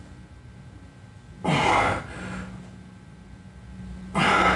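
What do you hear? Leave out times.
A man's forceful breathing with the effort of pressing dumbbells overhead.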